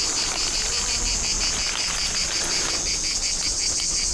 quarry, Marušići, Croatia - void voices - oak grove - high summer
hot afternoon, cicadas, rabbit, high grass, dry leaves, distant thunder